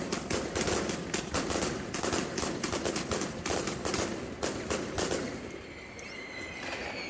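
Fireworks going off in a rapid, dense run of sharp cracks and bangs, like a string of firecrackers. They thin out and fade about six seconds in.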